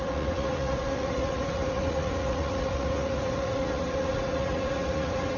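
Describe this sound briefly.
Bullard 46-inch Dyn-Au-Tape vertical turret lathe running under power: a steady mechanical hum with a constant whine over it.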